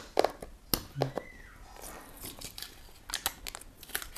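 Fingers and fingernails picking and peeling at the seal on a cardboard smartphone box, making irregular crinkling and sharp crackles.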